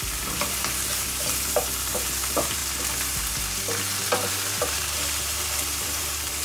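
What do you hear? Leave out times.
Sliced onion, garlic and spring onion sizzling in hot oil in a stainless steel pan, with a wooden spatula scraping and knocking against the pan at irregular intervals as they are stirred.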